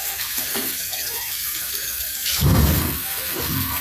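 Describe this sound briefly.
Water running from a brass tap, with a hiss of spray from a leaky hose joint at the faucet.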